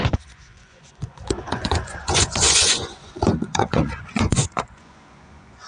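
Handling noise: a run of sharp clicks and knocks with scraping, the longest scrape about two and a half seconds in, dying away after about five seconds.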